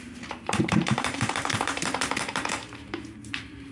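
A rapid run of light clicks or taps, about ten a second, lasting about two seconds, then a few scattered clicks over a faint steady hum.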